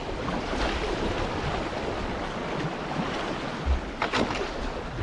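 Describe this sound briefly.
Sea kayak under way: paddle blades splashing into the water stroke after stroke over the wash of small waves, with a few dull knocks.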